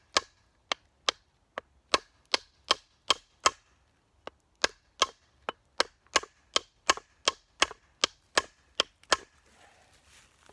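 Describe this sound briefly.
A wooden baton striking a hatchet's freshly carved green-wood handle to seat the Bulgarian hatchet head.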